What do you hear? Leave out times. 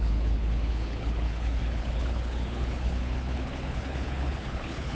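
Cars passing on a wet road with tyre hiss over a steady low rumble.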